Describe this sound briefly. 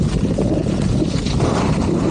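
Wind buffeting the microphone while skiing downhill, a heavy, uneven rumble throughout.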